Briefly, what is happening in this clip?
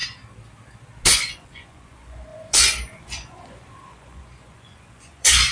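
Steel striking steel: about ten sharp, loud clanks at irregular intervals, some with a short metallic ring.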